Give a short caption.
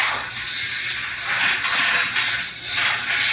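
A click as the robot is switched on.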